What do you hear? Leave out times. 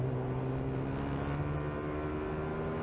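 Onboard sound of the FR450GP race motorcycle's single-cylinder engine at racing speed, with wind rush. The engine note climbs and steps through repeated gear changes.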